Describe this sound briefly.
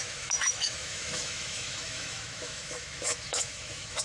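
Spice paste sizzling in hot oil in an aluminium pot while a metal spoon stirs it, clinking and scraping against the pot.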